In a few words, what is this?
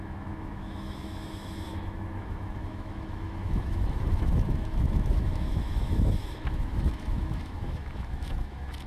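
rolling wheels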